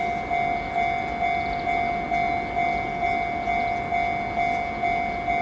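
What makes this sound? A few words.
crossing bell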